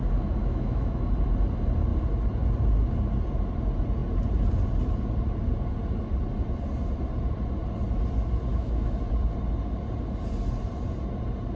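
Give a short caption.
Low rumble of a car driving on a city road.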